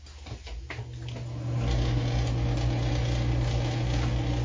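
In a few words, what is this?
appliance hum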